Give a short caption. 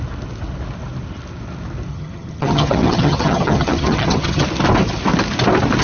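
Large hail, up to golf-ball size, hitting a vehicle's body and windshield in a dense, irregular clatter of hard hits.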